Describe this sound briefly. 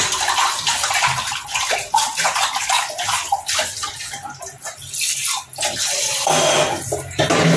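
Kitchen tap running onto hands and utensils in a stainless steel sink: steady splashing water with frequent clinks and knocks of steel vessels and glass tumblers being handled and rinsed.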